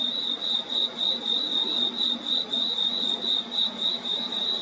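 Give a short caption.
Night chorus of crickets: a steady, rapidly pulsing high-pitched trill that does not let up, over a fainter, uneven lower chorus.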